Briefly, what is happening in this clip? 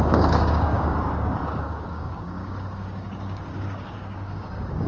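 Rough ride on an electric bike over cracked, potholed pavement: wind rushing on the microphone and tyre and frame rattle with frequent knocks from bumps.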